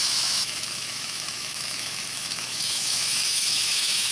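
Sliced onions and mushrooms sizzling in hot olive oil in a cast iron skillet, a steady frying hiss. The sizzle grows louder about three seconds in as a seasoned T-bone steak is laid into the pan.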